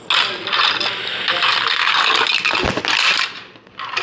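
Plastic Lego bricks clattering and rattling as they are handled and shuffled on a baseplate: a dense run of clicks starting just after the beginning and dying away about three and a half seconds in.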